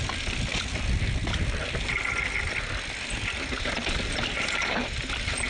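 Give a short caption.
Mountain bike riding down a dry dirt singletrack: tyres running over dirt and rocks, with a steady stream of short rattles and knocks from the bike over the bumps, and wind rumbling on the camera microphone.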